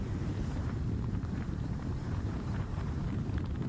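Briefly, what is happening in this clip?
Wind buffeting the microphone of a moving motorcycle: a steady, loud low roar, with the bike's running noise mixed in underneath.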